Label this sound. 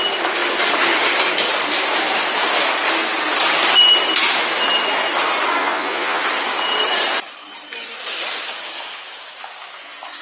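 station ambience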